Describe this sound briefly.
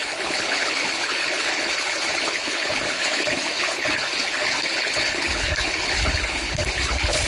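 Steady trickle of running water, like a small stream.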